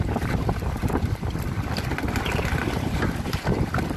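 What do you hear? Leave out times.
Wind buffeting the microphone on an open boat at sea: a rushing noise that swells and dips, with the sea in the background.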